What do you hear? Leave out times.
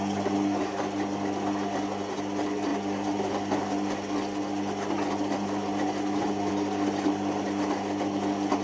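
Beko WMA510 washing machine in its pre-wash.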